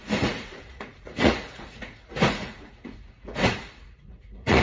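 Bed linen being smoothed and tucked around a mattress by hand: five short swishing thumps about a second apart, the last the loudest.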